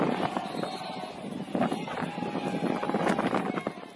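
Pitch-side sound at a football match: wind buffeting the microphone, with scattered knocks, claps and distant voices calling from players and a small crowd. The sound fades out near the end.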